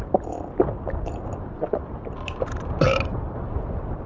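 Scattered crisp clicks of a long-haired hamster chewing and nibbling food, then one short burp about three seconds in.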